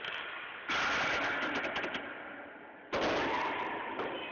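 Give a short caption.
MAG welding arc (argon with 18% CO2) crackling steadily as it welds a seam in 1 mm steel sheet.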